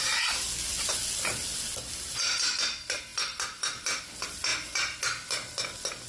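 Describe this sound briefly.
Curry paste sizzling as it fries in oil in a large metal pot, stirred and scraped with a metal spoon.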